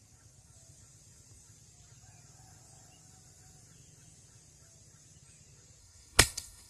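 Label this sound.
rifle shot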